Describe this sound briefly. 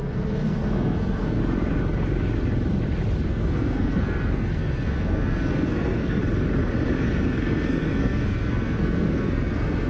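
Outboard motor of a small inflatable boat running steadily under way while trolling, with water rushing along the hull.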